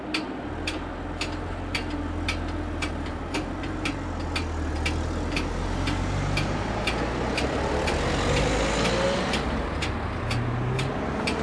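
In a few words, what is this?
level crossing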